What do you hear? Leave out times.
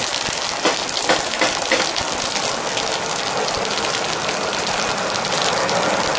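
Metro Gold Line light-rail train arriving through steady rain, its running and wheel noise growing as it draws into the platform.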